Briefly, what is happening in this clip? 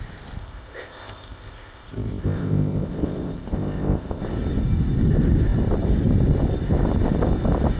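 Wind buffeting the microphone of a camera mounted on a road bike's handlebars while riding.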